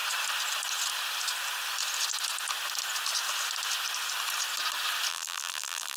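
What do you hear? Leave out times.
Small birds, a great tit and a bullfinch, pecking at sunflower seeds on a feeder. The sound is faint, irregular sharp taps and clicks of beaks on seeds and the wooden perch, with short rustling of husks.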